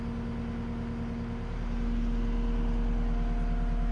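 Caterpillar 259D compact track loader's diesel engine running steadily, getting louder about two seconds in.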